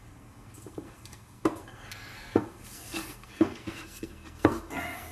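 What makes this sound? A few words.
hatchet handle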